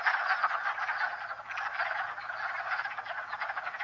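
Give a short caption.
A full breeding chorus of wood frogs in a vernal pool.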